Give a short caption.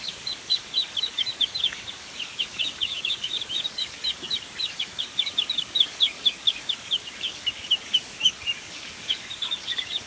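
A flock of ducklings and young ducks peeping.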